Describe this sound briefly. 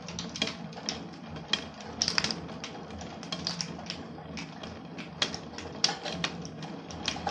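Raindrops tapping irregularly on a hard surface during a storm.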